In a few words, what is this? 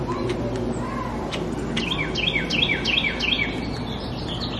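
songbird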